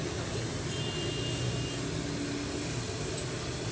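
Steady street traffic noise from motorcycle and car engines, with a thick stream of milk poured from a steel churn splashing into a large steel pan of milk.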